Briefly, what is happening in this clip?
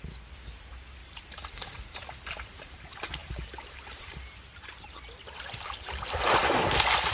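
Dog swimming in a pond: faint water sloshing and lapping as it paddles.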